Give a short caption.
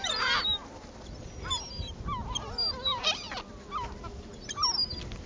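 A flock of gulls calling over and over: harsh, repeated squawks.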